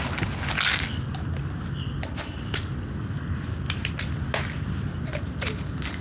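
Small sharp clicks of a pill container being handled and opened, several close together about three and a half seconds in, with a short rustle about half a second in, over a low steady outdoor rumble.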